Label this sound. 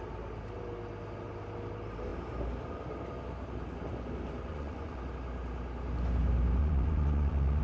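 boat engine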